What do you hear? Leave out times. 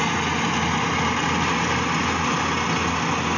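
Daedong combine harvester's diesel engine running steadily while harvesting rice, a continuous low drone.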